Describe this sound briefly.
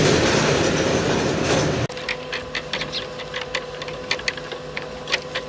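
Bamboo basket-making work.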